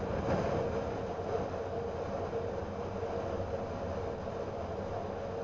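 Steady engine and tyre noise of a moving car, heard from inside the cabin. About half a second in, a brief swell as an oncoming truck passes close by.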